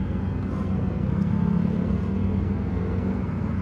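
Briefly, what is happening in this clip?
Wirtgen W 1900 cold milling machine running steadily as it mills the asphalt off the road, a constant low engine hum.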